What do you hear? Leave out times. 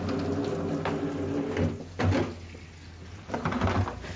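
Water running from a kitchen tap into a plastic basin.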